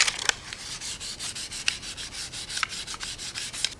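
Fine-grit sandpaper rubbed along a wooden dowel in quick, even back-and-forth strokes to smooth its surface, with two louder scrapes at the start.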